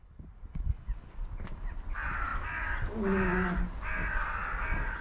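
A crow cawing repeatedly: a series of harsh caws starting about two seconds in and going on to the end.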